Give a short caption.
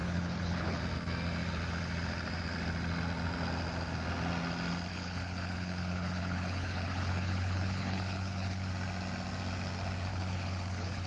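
International Harvester farm tractor's engine pulling a weight-transfer sled under heavy load, running at a steady high note.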